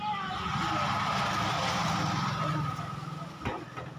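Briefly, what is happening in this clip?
A vehicle going by on the road.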